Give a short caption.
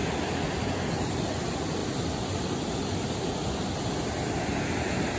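Water rushing steadily over a low, wide stepped-stone waterfall on a creek.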